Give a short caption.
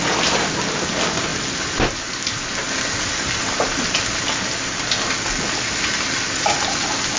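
Eggs frying in hot oil in a skillet.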